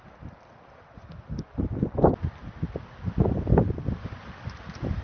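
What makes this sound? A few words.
footsteps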